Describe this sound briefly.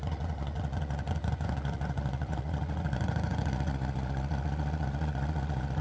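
Stage 2 Harley-Davidson Milwaukee-Eight 117 V-twin on a Low Rider S running under way. Its note steps up and down several times.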